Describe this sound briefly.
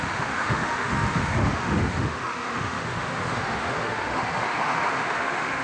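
Steady road and wind noise of cars travelling at highway speed, heard from inside a moving car.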